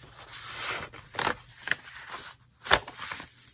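Paper and card rustling and scraping as the pages of a junk journal made from an old hardback children's book are handled and turned, with a few sharp crackles.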